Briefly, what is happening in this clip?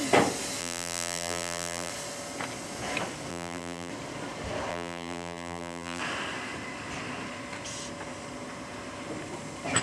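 Steam locomotive D51 200 standing with steam hissing steadily.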